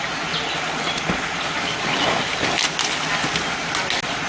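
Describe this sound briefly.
Leaves rustling and a few sharp snaps as june plum fruit and leaves are picked by hand from a branch.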